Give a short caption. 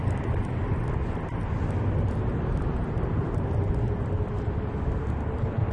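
Steady low rumble of road traffic on a highway overpass.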